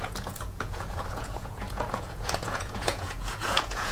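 Small cardboard box being opened by hand: faint, irregular scraping and clicking of the cardboard flaps, with light rustling as the plastic-bagged contents slide out.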